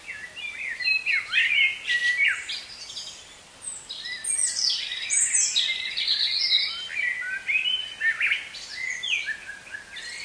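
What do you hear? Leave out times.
Birds chirping and calling in irregular bursts of short, quick notes.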